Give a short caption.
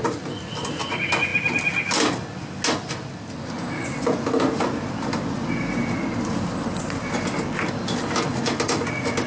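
Metal louvered grille panels of a York condensing unit clattering and knocking against the cabinet as they are fitted back on: a scatter of clicks.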